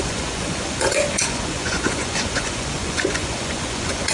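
Scissors making small snips in scrapbook paper over cardboard at a box corner: a few faint, sharp clicks, three close together about a second in, then single ones spaced out.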